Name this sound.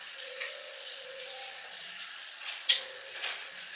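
water tap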